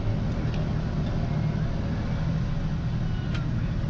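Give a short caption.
Tractor engine running steadily under load, pulling a PTO-driven forage harvester through standing corn, heard from inside the cab.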